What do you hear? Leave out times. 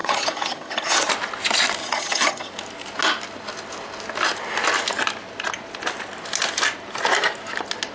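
Cardboard and plastic blister packaging being pulled apart and crinkled by hand, with irregular sharp clicks and snaps, a few of them much louder, as a toy engine is freed from its box.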